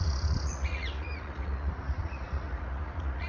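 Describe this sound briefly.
Small birds singing.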